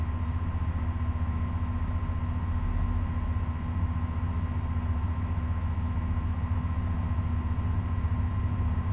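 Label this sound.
hum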